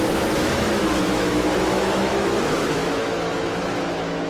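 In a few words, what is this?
drag race car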